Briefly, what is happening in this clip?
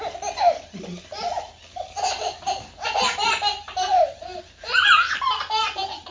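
A baby laughing hard, in a long run of short, high-pitched bursts.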